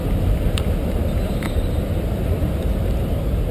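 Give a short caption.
Steady low outdoor rumble.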